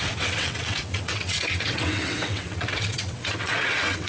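Plastic shrink-wrap on a vinyl LP sleeve being slit with a utility knife and pulled open: faint crinkling and tearing with scattered small crackles.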